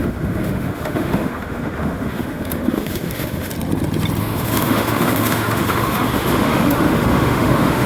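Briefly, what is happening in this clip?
Small engine of a Max Buffalo 6x6 amphibious ATV running as it drives over rocky ground through brush, with stones crackling under its tyres.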